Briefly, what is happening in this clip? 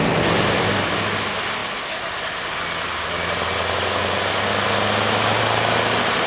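Scania R-series truck with a trailer approaching and accelerating, its engine note dropping and building again in steps through gear changes.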